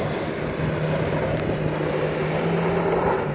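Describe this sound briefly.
Jet ski engine running hard to drive a flyboard's water jet: a steady engine drone over the rush of spray.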